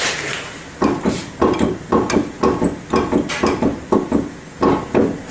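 Front wheel of a 2006 Hummer H3 rocked back and forth by hand, clunking about three to four times a second as the hub shifts: the wheel bearing is badly worn, with a lot of play.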